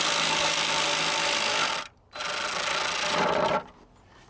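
Cordless 3/8-inch-drive power tool with a 10 mm socket running in two bursts, about two seconds and then about a second and a half, driving a cover bolt down.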